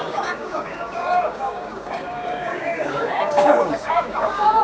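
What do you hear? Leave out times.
Spectators' voices: several people talking and calling out at once near the pitch.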